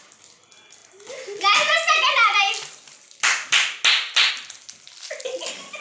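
Girls talking excitedly, then about halfway through four quick hand claps in a row, followed by more chatter.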